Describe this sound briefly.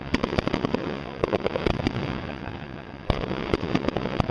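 Fireworks display: aerial shells bursting and crackling in a dense, irregular run of bangs, with people's voices underneath.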